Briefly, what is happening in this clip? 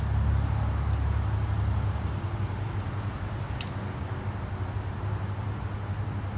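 Steady high-pitched insect chorus.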